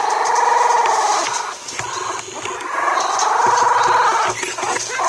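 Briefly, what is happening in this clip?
Seventeen-day-old Yorkshire Terrier puppy whimpering and squeaking over and over: short cries, many rising and falling in pitch, one after another with brief pauses.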